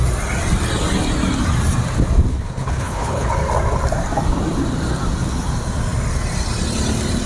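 Road traffic passing, mostly motorbikes and cars: a steady low rumble, with a single knock about two seconds in.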